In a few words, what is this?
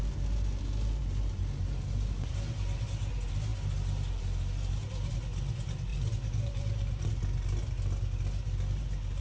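truck engine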